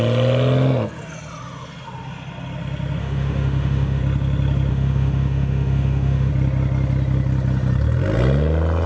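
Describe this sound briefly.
BMW M340i's turbocharged 3.0-litre inline-six through a straight-piped cat-back exhaust, with the muffler and valve removed behind a catted downpipe. It is very loud: a few quick revs rising and falling.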